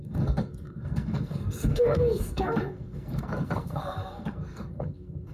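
Spoon clinking against a mug while stirring creamer into tea, a few light clinks near the start, then short vocal sounds.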